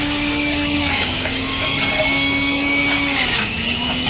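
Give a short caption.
A steady motor hum whose pitch sags briefly several times.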